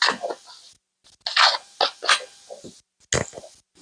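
A handful of short plastic clicks and knocks from spice containers being handled: a shaker cap snapped shut and jars picked up and set down on the countertop, with a heavier knock near the end.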